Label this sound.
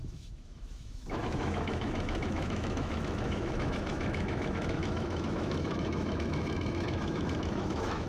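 motor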